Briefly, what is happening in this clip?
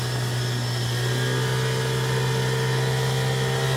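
Mariner 30 outboard motor running at speed, pushing a small inflatable boat.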